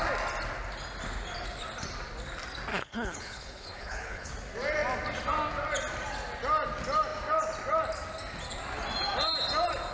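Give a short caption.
A basketball bouncing on a hardwood court during play in a large indoor sports hall, with players' and spectators' voices calling out throughout.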